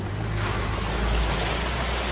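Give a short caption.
Land Rover Defender's 2.0-litre diesel engine revving up and easing off as the SUV drives through deep muddy ruts, with tyres sloshing through mud and water.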